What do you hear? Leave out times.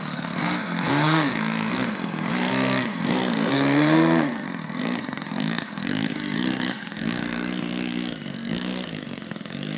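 A radio-control model airplane's O.S. glow engine running.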